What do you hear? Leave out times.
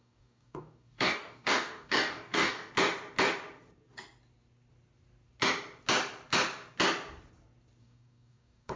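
Mallet striking a chisel to chop a mortise in hardwood: sharp blows in four runs with short pauses between.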